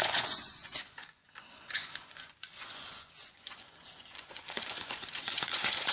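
Plastic clicking and rustling as wires and a circuit board are worked loose by hand from a plastic RC car chassis: scattered small clicks, with a run of louder clicks about five and a half seconds in.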